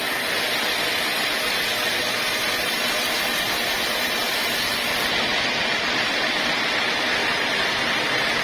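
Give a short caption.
Band sawmill running, its vertical band saw blade cutting lengthwise through a teak log: a steady, even hiss of blade and motor.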